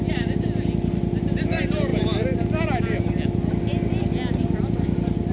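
An off-road vehicle's engine idling close by, a rapid even pulsing under a steady hum, with onlookers' voices in the distance.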